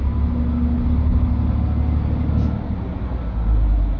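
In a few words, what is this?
excavator engine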